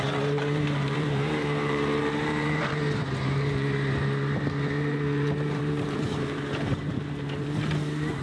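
Snowmobile engine running steadily, with only slight changes in pitch, as it tows a loaded sled over bare ground.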